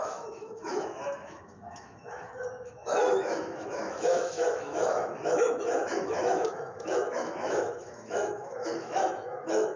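Dog barking over and over, about two barks a second, with a brief lull early in the run.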